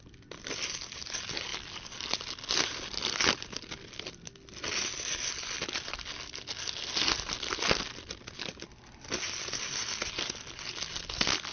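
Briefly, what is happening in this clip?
Foil trading-card pack wrappers being torn open and crumpled by hand, crinkling in irregular bursts.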